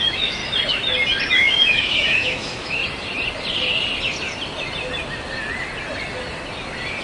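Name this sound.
birds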